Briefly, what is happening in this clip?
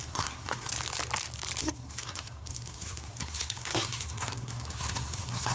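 Clear plastic shrink-wrap being torn and crumpled off a Blu-ray case by hand: continuous irregular crinkling with sharper tearing crackles.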